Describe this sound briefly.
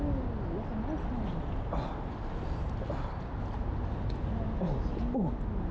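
Steady rush of a flowing river with a low rumble, under a few faint murmured voice sounds.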